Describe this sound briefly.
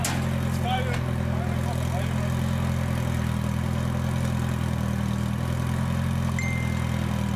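A vehicle engine idling steadily close by.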